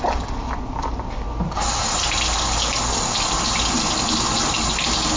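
Kitchen sink faucet turned on about two seconds in, then running steadily, the water splashing over hands held in the stream.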